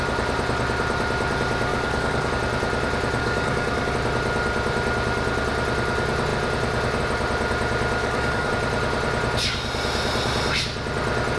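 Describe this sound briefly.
Electric piston air compressor on a vertical tank running steadily while it builds pressure.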